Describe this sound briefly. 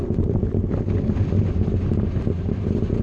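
Wind buffeting and the steady rumble and rattle of a mountain bike rolling over a gravel road, heard through a camera riding on the moving bike, with many small clicks and knocks from the rough surface.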